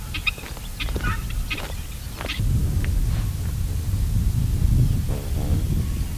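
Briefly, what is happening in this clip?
Fowl calling.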